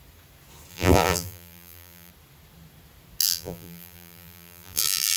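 Sharp metallic clicks and clinks from screws and a screwdriver being worked on a steel computer case, with a brief scrape about a second in and a quick cluster of clicks near the end.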